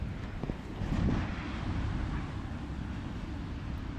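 Wind buffeting the microphone: a steady low rumble of gusts, with a brief bump about a second in.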